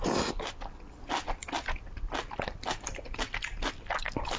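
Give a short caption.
Close-miked eating sounds: wide flat noodles in chili-oil sauce slurped and chewed. Many short chewing and biting sounds, with several longer slurps.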